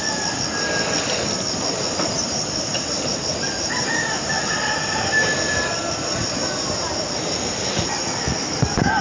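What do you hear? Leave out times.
Steady high-pitched insect chorus with a fast pulsing shimmer, with a few faint short whistles over it now and then.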